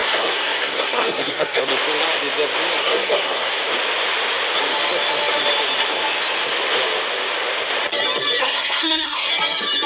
Kabul, Tahimani, 8th street, FM radio frequency searching...